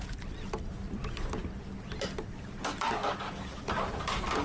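Boat at sea: a steady low engine hum, with water sloshing against the hull a few times and scattered short clicks and knocks.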